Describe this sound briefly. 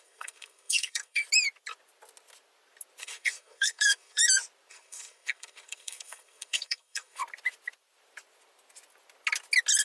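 Short, high-pitched squeaks in irregular clusters, some sliding up or down in pitch, with gaps of quiet between them.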